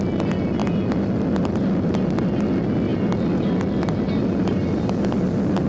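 Boeing 737-800's CFM56-7B engines at takeoff thrust, heard inside the cabin during the initial climb as the landing gear retracts: a loud steady roar, with many short clicks and rattles over it.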